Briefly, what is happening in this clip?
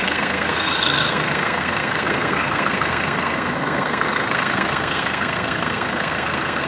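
Cars idling in a city traffic jam: a steady engine hum.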